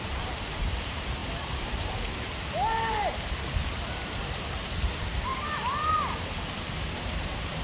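Steady splashing and pattering of water from a tiered stone fountain spilling into its pool. A couple of short high calls rise and fall over it, about three and six seconds in.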